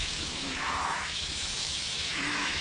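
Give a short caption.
Water from a garden hose spray nozzle hissing as the jet is played over a horse's wet back and splashes off its coat. The hiss is steady, swelling a few times as the spray moves.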